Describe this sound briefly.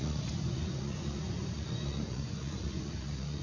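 Steady rumble of road traffic.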